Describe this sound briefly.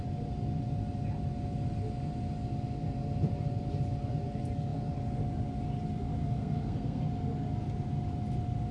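Kawasaki C151 train with GTO-VVVF traction equipment braking into a station.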